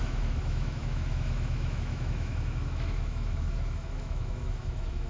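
Toyota Innova Reborn driving slowly in second gear, heard from inside the cabin with a window open: a steady low engine and road rumble.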